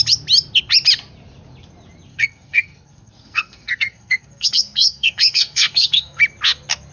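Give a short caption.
Long-tailed shrike (cendet) singing in fast runs of short, sharp chattering notes and quick trills of sliding notes.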